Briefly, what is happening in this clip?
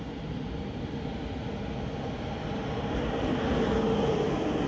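Romanian class 060-EA electric locomotive with its passenger train arriving at a station.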